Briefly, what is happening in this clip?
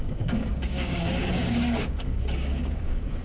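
Four-wheel drive's engine running at low speed as it crawls up a rocky track, with knocks and creaks from the vehicle working over the rocks.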